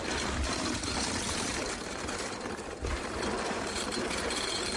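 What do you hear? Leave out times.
A suitcase dragged over rough asphalt, giving a continuous clattering rattle and scrape.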